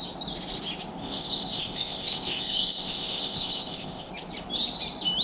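Several small songbirds singing at once in a conifer wood: a chorus of high, thin notes, many sliding down in pitch and repeated in quick series.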